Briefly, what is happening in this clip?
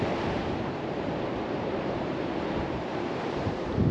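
Sea surf washing steadily, with wind buffeting the microphone in low rumbling gusts.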